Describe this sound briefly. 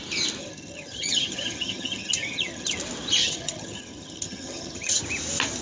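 Small birds chirping over a low, steady background rumble.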